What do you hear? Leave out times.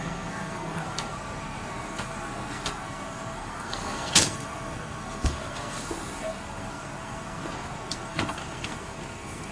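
Fire engines running at the scene: a steady engine drone with two constant whining tones, broken by a few short, sharp bangs.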